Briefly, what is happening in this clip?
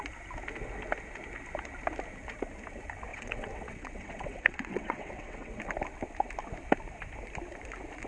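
Underwater ambience: a steady muffled wash of moving water, peppered with many small clicks and crackles.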